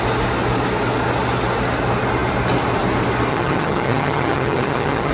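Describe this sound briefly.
Chopped vegetables sizzling as they sauté on the stove: a steady frying hiss over a low, steady hum.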